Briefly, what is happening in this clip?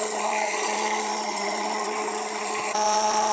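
Handheld immersion blender running in a glass bowl of soap batter: a steady motor whine whose pitch shifts slightly a few times as it blends the mixture smooth, bringing it toward trace.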